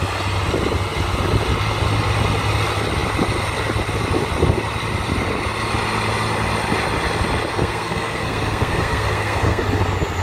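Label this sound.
truck engine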